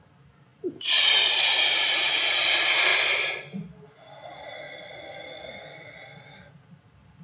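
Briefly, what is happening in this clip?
A man's deliberate exercise breathing.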